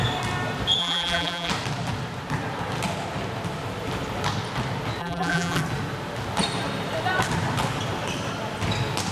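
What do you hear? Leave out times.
Indoor volleyball play on a wooden court: the ball is struck and hits the floor in sharp smacks, and sneakers squeak briefly.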